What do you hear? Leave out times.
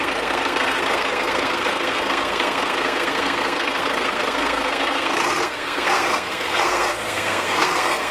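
GAZ-3309 truck's diesel engine idling at about 800 rpm.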